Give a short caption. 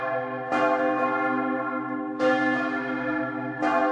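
Large bronze church bells swinging and ringing together, heard close up inside the bell tower.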